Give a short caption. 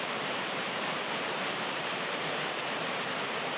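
Mountain trout stream rushing over rocks and small rapids: a loud, steady wash of running water.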